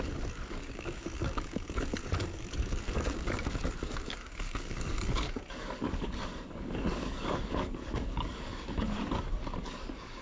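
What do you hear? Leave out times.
Mountain bike riding down a steep, rocky trail: tyres on dirt and stone with frequent sharp knocks and rattles from the bike over the rough ground.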